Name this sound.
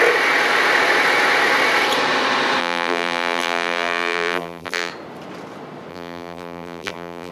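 milling machine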